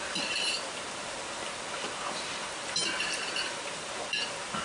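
Metal fork clinking against a plate as food is picked up: about five short, sharp clinks with a brief high ring, spaced out irregularly.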